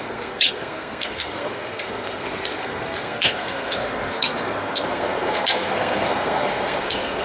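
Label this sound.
cat eating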